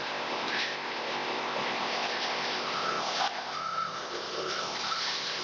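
Shovel-factory machinery running: a steady, loud din of heavy plant noise. From about halfway through, a faint high beep-like tone comes and goes several times over it.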